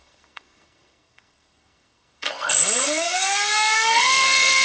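Tarot TL3723 1700 kV brushless motor driving a 5.5x5.5 propeller on a 6S pack on a thrust stand. After a quiet start with a few faint clicks, it spins up about two and a half seconds in with a steeply rising whine, then levels off and holds a steady high whine near the end.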